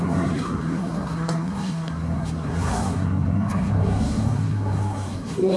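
A small 125cc mini Jeep engine idling steadily. A voice is heard briefly near the end.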